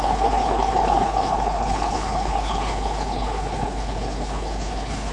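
A vehicle running steadily: an even, engine-like drone over a constant low hum.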